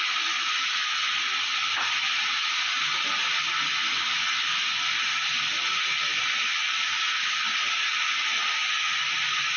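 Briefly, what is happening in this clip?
Aluminium pressure cooker on a gas stove venting steam through its weight valve with a steady hiss, a sign the cooker is up to pressure.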